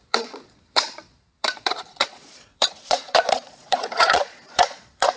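Empty tin cans being crushed flat with a hammer: a string of sharp, irregular bangs, coming faster in the second half.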